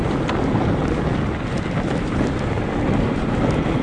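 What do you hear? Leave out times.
Wind buffeting the microphone of a handlebar camera on a moving fat-tire e-bike, mixed with the rolling of its studded fat tyres over packed snow.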